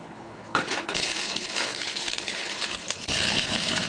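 Electric arc welding on a steel road-drag blade: a crackling hiss that starts suddenly about a second in and grows louder, with a steady high buzz, a little past three seconds in.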